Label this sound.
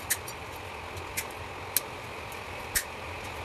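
wire cutters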